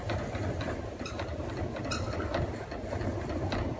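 Thule Omnistor awning being wound out with its hand crank: the crank gear turning with soft, irregular clicks over a low steady hum.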